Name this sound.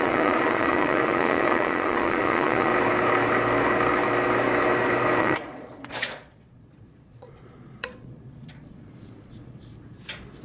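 lathe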